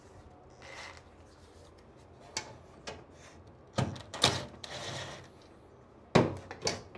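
Short runs of a Makita cordless impact driver driving screws into the steel side plate of a pull-down cabinet basket, with sharp metal knocks and clicks between them as the screws and plate are handled; the loudest is a sharp knock near the end.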